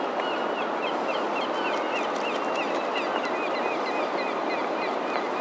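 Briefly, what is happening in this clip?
Steady rushing background noise.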